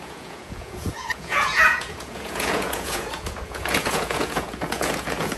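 A Shih Tzu gives a few short, high-pitched cries about a second in, followed by scattered light clicks and rustling.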